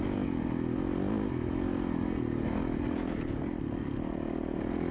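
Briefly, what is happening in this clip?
Yamaha dirt bike engine running steadily under way on a dirt trail.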